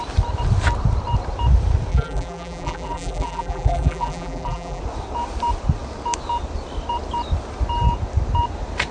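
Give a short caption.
Metal detector giving many short beeps at one pitch, spaced irregularly, signalling metal under the search coil.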